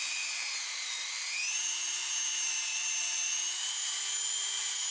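Dremel rotary tool running, polishing the inside of a brake caliper's cylinder bore. A steady whine that rises in pitch about one and a half seconds in, then holds.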